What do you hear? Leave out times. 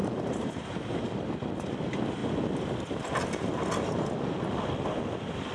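Heavy wind buffeting the microphone over the steady running of a CAT 349E excavator's diesel engine.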